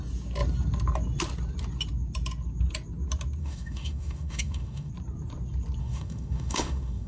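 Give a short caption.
Light metallic clicks and ticks of an Allen key being worked by hand on the controller's terminal bolts.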